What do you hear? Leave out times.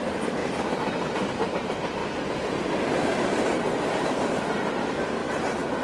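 Freight cars of a passing CSX train rolling by: steel wheels clicking over rail joints above a steady rolling noise.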